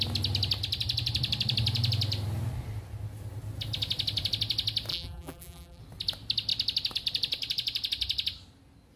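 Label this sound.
prinia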